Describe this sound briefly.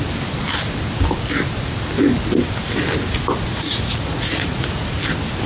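Frozen foam kitchen sponge being chewed.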